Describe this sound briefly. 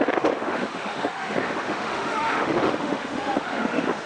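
Wind buffeting the microphone over many distant voices of players and spectators calling and talking across an open field.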